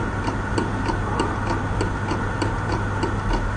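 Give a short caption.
1930s Oswald carved wooden owl clock ticking steadily, its clockwork movement running with an even beat.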